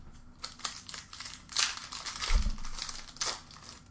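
Foil wrapper of a hockey card pack crinkling and being torn open by hand, in a series of crackly rustles, with a low bump about two and a half seconds in.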